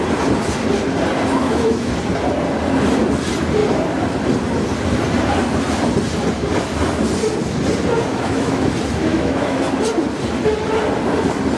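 Freight train of CRMX aggregate hopper cars rolling steadily past: a continuous noise of steel wheels on rail, with a few sharp clacks.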